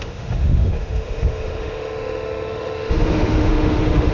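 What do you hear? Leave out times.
Big Bud four-wheel-drive tractor diesel engines running steadily under load while pulling moldboard plows.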